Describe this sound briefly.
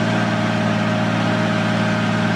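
Cummins 220 diesel engine of a four-axle truck-mounted Lima 65-T cable shovel, running at a steady, even speed as the machine drives along slowly.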